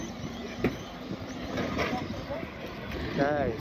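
Steady rumble and road noise of a golf buggy being driven, heard from the passenger seat, with a couple of short knocks. A person's voice comes in briefly near the end.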